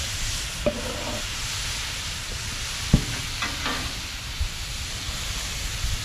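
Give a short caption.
Chicken strips, bell peppers and onions sizzling steadily on the hot steel cooktop of a Blackstone 28-inch propane griddle. A metal spatula clacks and scrapes several times as the food is moved and stirred.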